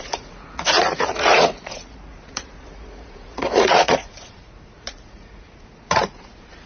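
Three short bursts of scraping, crunching noise, each under a second long, with a few sharp knocks between them, the loudest knock about two-thirds of the way through.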